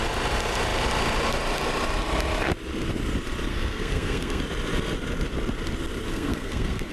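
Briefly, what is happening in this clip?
Motorcycle running at road speed, its engine under heavy wind rush.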